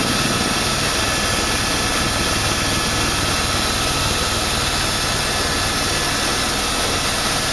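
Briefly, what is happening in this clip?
Helicopter engine and rotor heard steadily from inside the cabin in flight, with a faint high whine over the noise.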